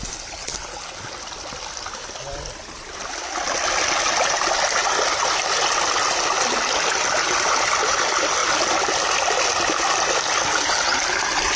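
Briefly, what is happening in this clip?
Shallow stream trickling and rushing over rocks.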